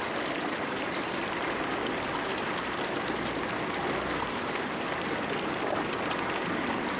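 Steady outdoor background noise of a marina, with a few faint clicks and a small knock about five and a half seconds in.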